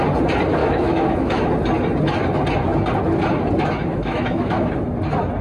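Cargo ship's anchor chain running out over the windlass gypsy as the anchor is let go: a continuous heavy rumble with rapid metallic clanks of the chain links, easing off near the end.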